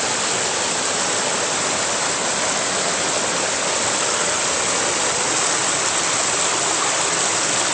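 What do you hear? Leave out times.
Steady rush of a mountain stream flowing over rocks.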